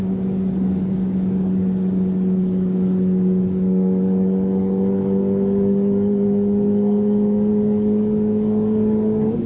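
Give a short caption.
Volkswagen Golf GTI's turbocharged four-cylinder engine accelerating hard, heard from inside the cabin.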